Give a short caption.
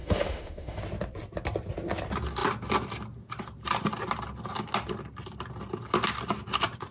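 Kitchen handling noise: a cardboard box and paper sachets rustling, crinkling and tearing, with scattered clicks and taps.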